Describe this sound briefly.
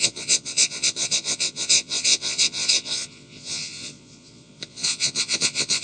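A thin metal pick scraping leftover screen adhesive off a Samsung Galaxy Ace's metal mid-frame.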